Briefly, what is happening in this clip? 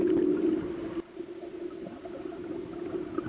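Muffled underwater water noise picked up by a submerged camera while snorkeling: a low, wavering gurgle of moving water that swells and fades and changes abruptly several times.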